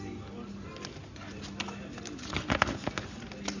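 Trading cards and their packets being handled: a string of soft clicks, taps and rustles through the middle, over a faint steady hum.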